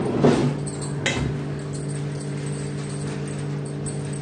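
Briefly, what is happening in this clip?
Wooden spatula scraping and knocking roasted black peppercorns out of a nonstick frying pan onto a steel plate.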